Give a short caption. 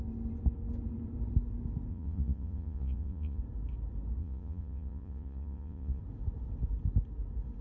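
Steady low rumble of a car, heard from inside the cabin.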